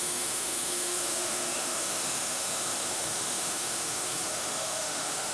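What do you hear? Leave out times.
Wood-Mizer LT50 band sawmill sawing through a box elder log: the band blade cutting with the sawhead's electric motor running steadily, a loud, even machine sound with a bright hiss and a steady hum.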